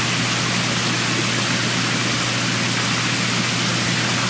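Steady rushing hiss with a constant low hum underneath, the background noise of water flowing through the crayfish culture tanks; no distinct splashes stand out.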